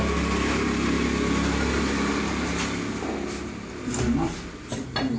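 A motor vehicle's engine running close by, loudest at the start and fading away over about three seconds. A couple of sharp knocks follow near the end, from the steel cleaver on the wooden chopping block.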